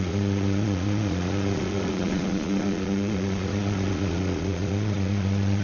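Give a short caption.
Light aircraft's engine and propeller droning steadily, heard inside the cabin in cruise.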